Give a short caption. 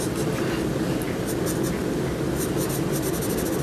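Prismacolor coloured pencil scratching lightly on paper as the hair is shaded: soft short strokes in irregular quick runs. A faint steady low hum lies underneath.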